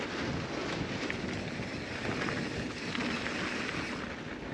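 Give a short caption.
Mountain bike descending a trail at speed, heard from a handlebar-mounted camera: wind rushing over the microphone and tyres rolling over dirt and wooden northshore planks, with a few sharp knocks as the bike hits bumps.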